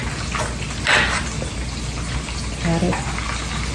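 A chef's knife slicing through a zucchini on a glass cutting board, with one sharp knock about a second in as the blade strikes the glass.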